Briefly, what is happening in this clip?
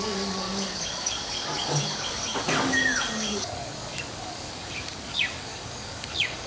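Wetland ambience: a steady high insect whine.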